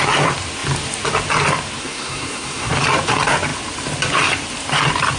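Diced onion and celery sizzling in oil in a metal pot while a metal spoon stirs and scrapes through them, in irregular strokes roughly once a second over a steady frying hiss.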